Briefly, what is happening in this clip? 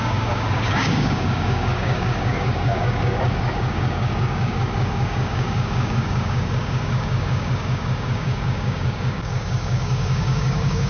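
EMD SW1500 switcher's diesel engine running with a rapid low throb, coupled to a cut of tank cars.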